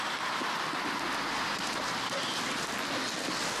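Footsteps crunching in snow, with a scatter of short, light crunches through the second half.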